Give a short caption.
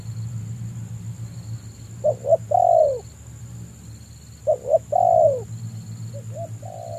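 Spotted dove cooing.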